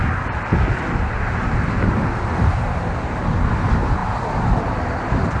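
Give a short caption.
Wind buffeting the microphone over the steady rush of car traffic passing on a highway.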